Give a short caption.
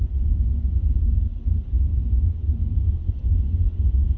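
Low, steady rumble of a car driving on a wet road, heard from inside the cabin.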